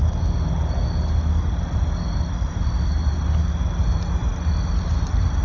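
Wind buffeting the microphone as an uneven low rumble, with a faint, steady chorus of insects trilling high above it.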